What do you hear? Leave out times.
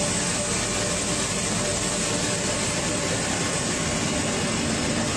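Steady running noise of machinery, an even roar with a faint high whine, at a constant level.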